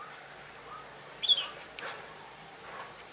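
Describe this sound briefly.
Red-whiskered bulbuls calling.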